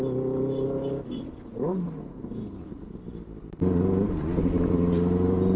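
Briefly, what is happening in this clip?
Benelli 600i's inline-four engine revving through a loud exhaust while riding, the revs climbing and dropping again and again.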